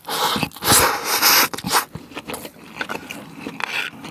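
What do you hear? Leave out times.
Close-miked eating sounds: chewing and crunching on a lettuce wrap and fried rice, and a wooden spoon scraping fried rice across a metal griddle tray. The sounds come irregularly.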